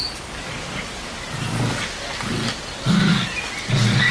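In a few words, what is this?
puppy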